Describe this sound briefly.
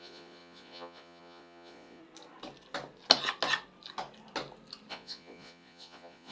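Close-up eating at a table: scattered clicks and clinks of a fork and fingers working fish and rice on a china plate, mixed with chewing.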